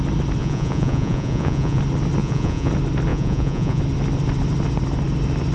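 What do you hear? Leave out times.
Helicopter in flight: a loud, unchanging drone of rotor and engine, with a faint steady high-pitched tone above it.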